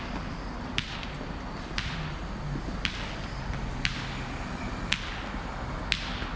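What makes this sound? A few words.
footsteps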